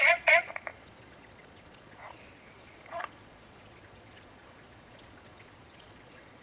Green House Hostel, Puli Township - Early morning
Frogs chirping, at the Hostel, Early morning
Zoom H2n MS+XY
Nantou County, Taiwan, 3 September 2015, ~05:00